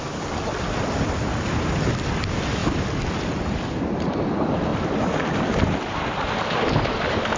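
Sea waves breaking and washing through shallow surf, with wind rumbling on the microphone.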